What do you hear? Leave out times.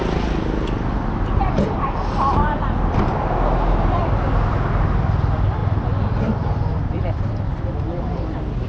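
Steady road traffic rumble from passing cars and motorbikes.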